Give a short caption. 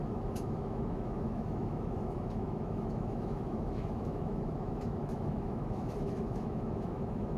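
Steady airliner cabin noise aboard an Airbus A350-900: an even, low rush of air and engine noise, with a few faint clicks.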